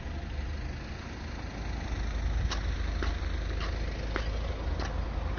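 Footsteps crunching in snow, about two a second, starting about two and a half seconds in, over a steady low rumble.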